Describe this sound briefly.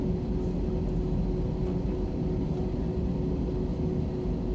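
Steady cabin drone of an Airbus A321-231's IAE V2500 turbofans at ground idle, heard from a window seat over the wing: a deep rumble with a constant whine on top.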